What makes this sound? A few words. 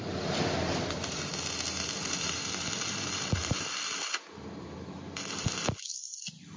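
machinery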